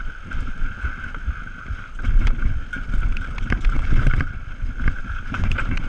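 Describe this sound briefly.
Mountain bike descending a dirt trail, heard from a camera riding with it: rumbling wind and tyre noise, with a steady high buzz and sharp jolts and rattles from bumps.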